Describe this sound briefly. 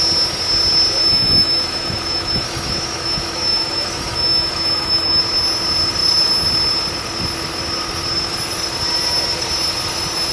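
Modified pulling tractor's engine idling steadily.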